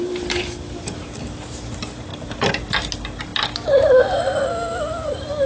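Plastic toy pieces click lightly a few times on a glass tabletop. For the last two seconds a child's voice hums a wavering tone that drops away at the end.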